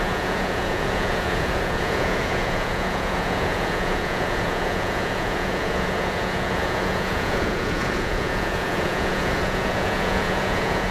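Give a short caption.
Electric motor and propeller of a Dynam Hawk Sky RC plane running steadily in flight, a whine over rushing air, heard from on board.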